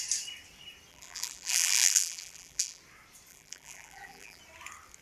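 Domestic pigeons feeding on a concrete floor: two short rustling bursts, the louder one about one and a half seconds in, and a few faint bird calls near the end.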